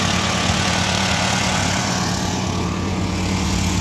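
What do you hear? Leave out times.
Engine-driven finger millet threshing machine running steadily while it crushes the grain.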